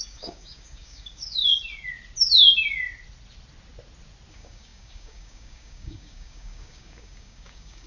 Audio recorded by Helen Geglio. Buffalo wallowing in pond and nearby birds. Recorded at an Arts in the Parks Soundscape workshop at Ouabache State Park, Bluffton, IN. Sponsored by the Indiana Arts Commission and the Indiana Department of Natural Resources.
21 July 2019, ~16:00